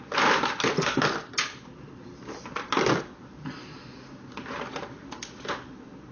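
Clattering and rustling of small makeup items being handled and rummaged through: three bursts of sharp clicks and knocks, the loudest about half a second to one and a half seconds in.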